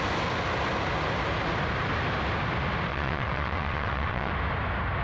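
Loud jet engine noise from a Boeing 747's four engines as the airliner rolls out on the runway after landing: a steady rush whose high end fades and turns duller as the aircraft draws away.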